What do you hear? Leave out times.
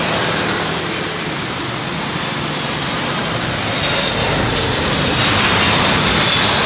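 Boeing 767-300 airliner landing: the sound of its two jet engines grows steadily louder on approach.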